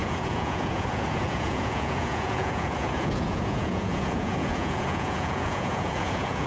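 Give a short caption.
A CAT 352F hydraulic excavator working at steady load. The diesel engine and hydraulics run loud and unbroken as the bucket digs into broken rock and ore.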